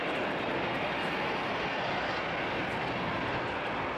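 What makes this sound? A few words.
jet aircraft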